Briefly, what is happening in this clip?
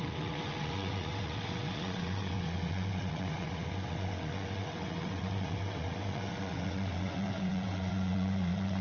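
Kubota DC-70 rice combine harvester running steadily, its diesel engine humming low under the noise of its harvesting machinery.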